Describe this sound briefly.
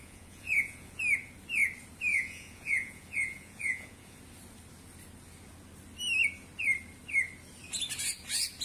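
Caged cucak ijo (green leafbird) singing busily.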